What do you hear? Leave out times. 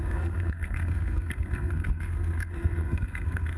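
Steady, loud low rumble of a road bike rolling on asphalt, with road vibration and wind buffeting picked up through a seat-post-mounted GoPro Hero 2.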